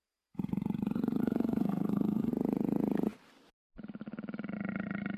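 Jaguar growling: a long, low, rough growl, then after a short break a second growl that carries on.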